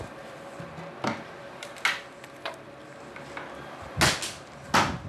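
A handful of sharp knocks and clatters, the two loudest about four and four and a half seconds in, over a faint steady hum.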